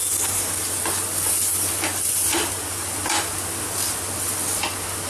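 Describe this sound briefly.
Paneer-stuffed paratha sizzling in oil in a nonstick frying pan, with a steel slotted spatula tapping and scraping against the pan as the paratha is pressed down and turned. About eight sharp taps.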